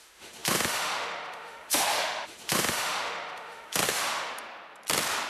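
Gunfire: five loud reports about a second apart, beginning about half a second in and with another right at the end, each trailing off in a long echo through the forest.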